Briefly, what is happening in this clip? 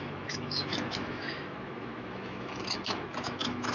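Scissors snipping through paper and the washi tape overhanging a paper tag's edge, trimming off the excess.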